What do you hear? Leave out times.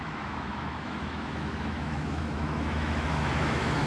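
Engine of a moving road vehicle running steadily, its pitch drifting slightly.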